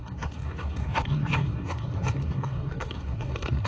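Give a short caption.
Dog chewing and crunching a raw salmon head: irregular wet bites and bone crunches throughout. A low hum comes and goes in stretches underneath.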